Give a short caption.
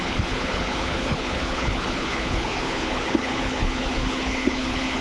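Steady running noise inside a non-AC Indian Railways coach: an even rumble and hiss with a constant low hum, broken by short sharp knocks at irregular intervals.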